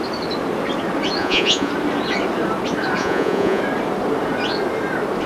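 Small birds chirping in short, high chirps, over a steady background noise.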